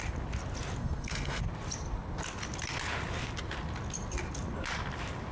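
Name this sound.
drill rifle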